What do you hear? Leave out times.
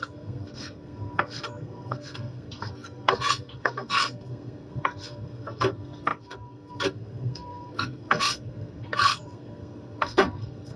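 Chef's knife chopping on a plastic cutting board.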